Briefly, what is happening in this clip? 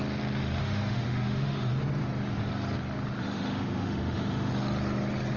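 Square-body Chevy mud bogger's engine revving hard as the truck runs the mud pit.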